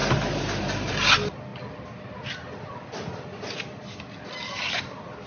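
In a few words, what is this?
scraping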